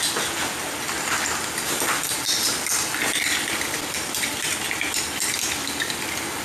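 A spoon stirring yellow food colour and kewra water in a small bowl: a faint run of light, quick clinks and taps, thickest in the middle.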